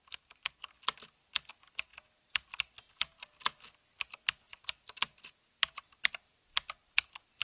Sound effects > Other mechanisms, engines, machines
Very slow typing on a mechanical keyboard. Recorded using a Pyle PDMIC-78
computer, key, keyboard